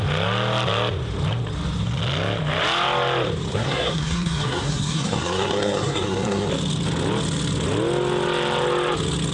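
Formula offroad race buggy's engine revving up and down in quick throttle bursts, about one a second. Twice in the second half it holds at high revs for about a second, over a steady lower engine drone.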